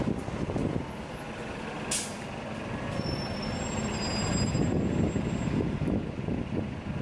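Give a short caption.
Steady rumble of city street traffic and idling transit buses.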